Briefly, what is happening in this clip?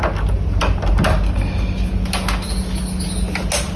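A door being handled: several separate sharp clicks and knocks of a metal lever handle and latch as the door is opened and shut.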